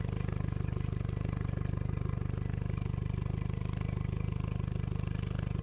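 Honda four-stroke outboard motor idling steadily: a low, even hum with a fast, regular pulse.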